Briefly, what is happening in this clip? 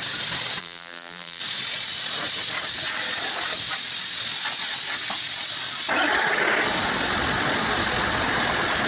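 Water jet hissing as it is sprayed onto a truck.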